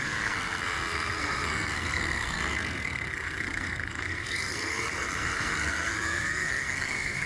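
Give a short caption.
Brushless electric motor of a 1/24-scale Losi RC car whining, heard from on board the car. Its pitch rises and falls repeatedly as the car speeds up and slows, over a steady rush of small tyres on rough pavement.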